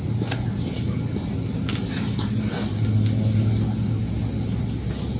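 Crickets chirping in a steady, rapidly pulsing high trill, with a faint low hum in the middle and a few soft clicks.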